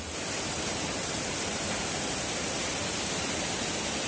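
Heavy rain pouring down steadily, swelling up in the first half second.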